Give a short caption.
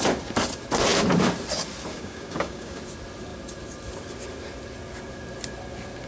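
Rustling and clicking of small parts handled close to the microphone: a tiny drone motor and its thin wires being worked by hand.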